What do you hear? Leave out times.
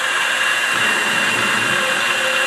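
Grizzly G0704 benchtop mill, converted to CNC, spinning a quarter-inch end mill and cutting a polycarbonate sheet. A steady machine sound, with lower tones that step in pitch as the axes move.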